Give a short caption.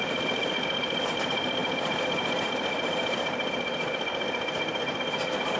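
English Electric Class 20 diesel locomotive running as it pulls slowly away, its engine note topped by a steady high two-pitched turbocharger whistle. The sound fades gradually as it draws off.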